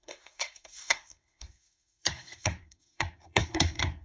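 Sharp plastic taps and clacks in several quick clusters, from an ink pad case being opened and handled and a clear acrylic-block rubber stamp being tapped onto the ink pad on a tabletop.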